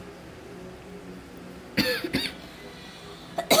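Two short, high-pitched bursts of laughter: a brief one about halfway through and a louder one near the end.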